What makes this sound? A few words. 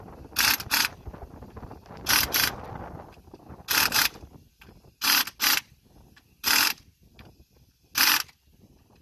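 impact driver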